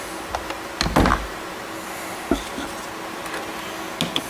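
A few sharp clicks and knocks of small objects being handled on a desk, the loudest cluster about a second in and another single knock near the end, over a faint steady hum.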